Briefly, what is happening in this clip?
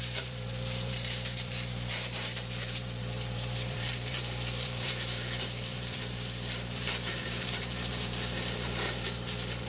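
Avant 423 compact loader's engine running at a steady speed while its hydraulically driven Rinieri multi-disc hedge cutter spins through the hedge. Over the engine runs a continuous crackling hiss with many small snaps as leaves and twigs are cut.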